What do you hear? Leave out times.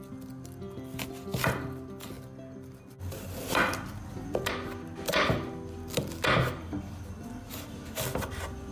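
Steel cleaver chopping a red onion on a wooden board.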